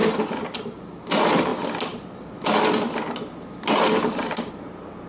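1965 Evinrude Fisherman 6 hp two-stroke outboard being pull-started by its recoil rope, four pulls about a second and a half apart. Each pull is a short rasping whirr of the engine turning over, some ending in a click. The choked engine, which has been sitting a while, does not fire.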